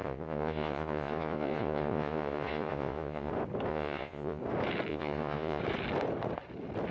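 Wind buffeting the microphone in a steady, loud rushing noise, with scattered short pops from distant fireworks.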